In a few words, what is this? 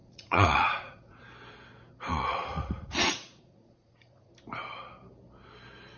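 breathing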